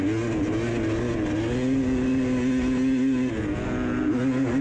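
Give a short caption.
Two-stroke race quad engines revving up and dropping off over jumps and through corners on a dirt track, heard from a quad following close behind. The machine in front has an air-cooled 250R engine built by Robertson Racing.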